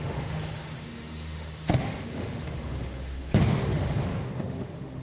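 Aerial firework shells bursting: four sharp booms about two seconds apart, the last two the loudest, with a steady crackling from the bursting stars between them.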